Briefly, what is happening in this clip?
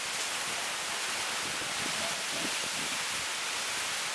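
Heavy rain pouring steadily: a dense, even hiss with no breaks.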